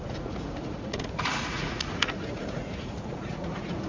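A carrom striker shot: a short sliding hiss across the board, then two sharp clicks as the striker hits the carrom men. The second click is the louder.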